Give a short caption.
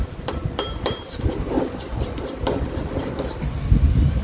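Metal spoon clinking against a ceramic bowl as a soy-sauce and butter marinade is stirred: a scatter of short, sharp clinks.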